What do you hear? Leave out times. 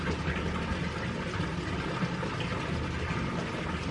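Steady hiss and sizzle of burger patties, put on frozen, cooking on a hot gas grill's grates.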